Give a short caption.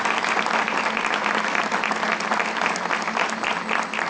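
Audience applauding in two rounds.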